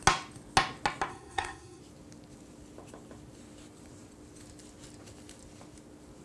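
Wooden knitting needles clicking and tapping against each other as stitches are worked, about six light clicks in the first two seconds, followed by only a faint steady hum.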